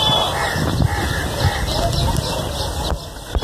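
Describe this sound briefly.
Outdoor background of faint bird calls over a low rumble.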